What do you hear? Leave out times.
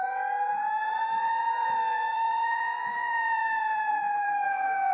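Fire truck sirens wailing, several overlapping with slow rising-and-falling tones at different pitches.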